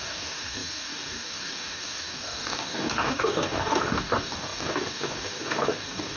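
Kitchen faucet running steadily into a stainless steel sink. From about two seconds in, dishes and plastic containers clatter and knock as they are washed under it.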